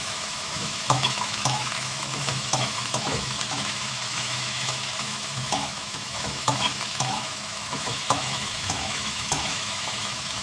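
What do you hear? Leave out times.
Garlic scapes, onion and garlic sizzling in hot oil in a nonstick wok as they are stir-fried: a steady hiss with scattered light clicks and taps from the stirring.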